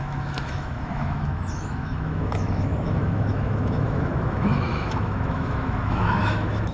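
A steady low engine-like rumble with a few faint clicks.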